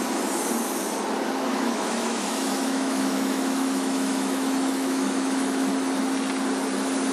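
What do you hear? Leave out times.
Compressed-air paint spray gun hissing while spraying a bumper in a paint booth, the hiss coming and going in stretches over a steady machine hum.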